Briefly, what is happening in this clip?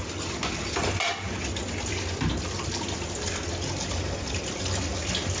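Steady rushing noise like running water, with about five sharp knocks or clinks.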